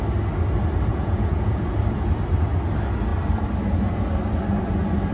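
Modulating gas furnace running, its DC-motor blower fan giving a steady low hum.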